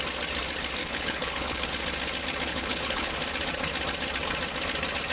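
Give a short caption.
Douglas DC-3's radial piston engine running steadily at idle after start-up, still puffing exhaust smoke.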